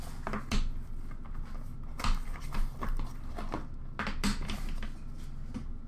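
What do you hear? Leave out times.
A hockey trading-card box and its packaging being handled by hand.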